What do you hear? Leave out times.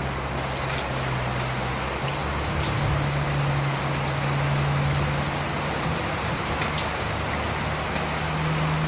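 Steady rain falling, an even hiss with faint drop ticks.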